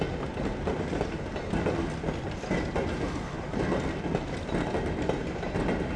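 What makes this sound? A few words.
freight train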